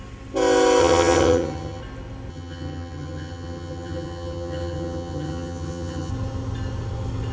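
Freight train locomotive air horn sounding one blast of about a second, several tones at once. Under it the diesel locomotives rumble past, louder toward the end.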